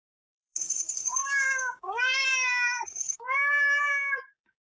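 Domestic cat meowing: three long meows in a row, the first rising and the last held level, with a high steady tone sounding over the first.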